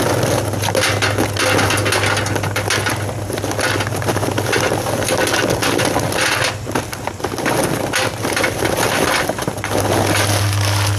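Charcoal briquettes clattering and rattling as they are poured from a bag into a metal chimney starter, stopping about nine seconds in. Near the end, quieter rustling of newspaper being handled.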